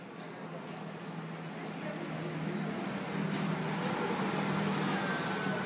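Train rolling into the station, its running noise growing steadily louder as the passenger cars come alongside, with a steady low hum under it and a faint high squeal near the end.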